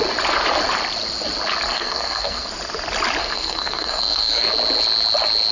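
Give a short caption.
Lions wading through shallow floodwater: faint, irregular sloshes and splashes of water.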